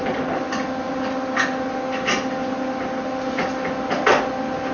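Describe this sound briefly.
Scattered metal clinks and clanks as a hand-operated rod bender clamped in a vise is reset and worked to bend steel rod.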